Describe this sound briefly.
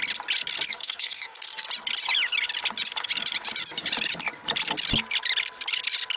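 Leather being handled and cut with a knife against a metal straightedge on a wooden bench: rapid high scratching and clicking.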